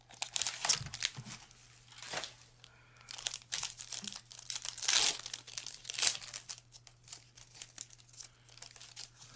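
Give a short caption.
Plastic shrink wrap and a trading-card pack wrapper being torn open and crumpled by hand, in irregular crackles and sharp snaps. A steady low hum runs underneath.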